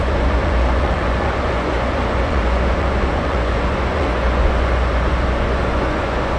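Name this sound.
diesel locomotive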